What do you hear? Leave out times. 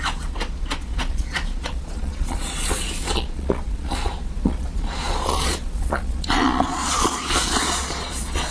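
Close-miked wet mouth sounds of a soft pink jelly being bitten, sucked and slurped: dense small clicks and squelches over a steady low hum.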